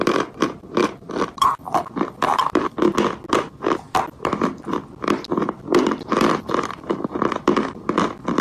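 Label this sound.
chalk eating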